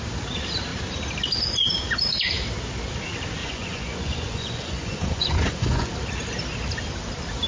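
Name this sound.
bird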